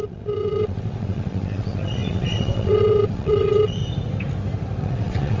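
Phone ringback tone through a smartphone's loudspeaker: an outgoing call ringing at the other end. Two double rings about three seconds apart, each a pair of short buzzing tones, over a steady low background rumble.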